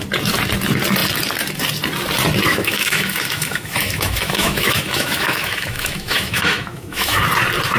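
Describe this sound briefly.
Slime being squished, stretched and pressed by hand, giving a dense crackling of small clicks and pops from trapped air.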